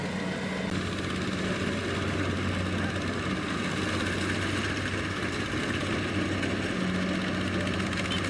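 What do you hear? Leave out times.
Kubota combine harvester's diesel engine running steadily with a low hum.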